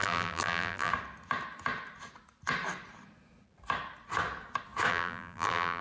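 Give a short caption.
Chef's knife chopping on a plastic cutting board, mincing julienned carrot and later cutting an onion.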